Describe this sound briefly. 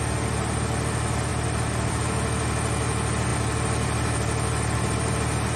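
Hydraulic car-shell baler running steadily under load as it presses a scrapped car body.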